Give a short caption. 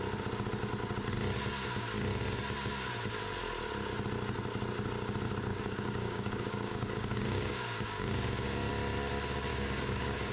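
Wright B-520 reciprocating saw's 115 cc two-stroke engine running, with the engine speed dipping and picking up again several times.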